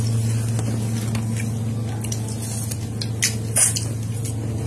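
A person biting and chewing ripe apple mango flesh: soft wet squishing and smacking mouth sounds, with two louder smacks close together about three and a half seconds in. A steady low hum runs underneath.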